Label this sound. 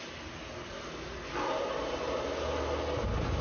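bumper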